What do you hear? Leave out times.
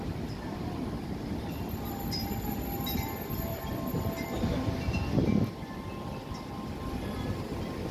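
Shallow stream water rushing steadily over stones and low steps, growing gradually louder.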